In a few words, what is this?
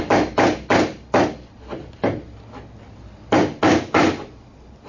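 hammer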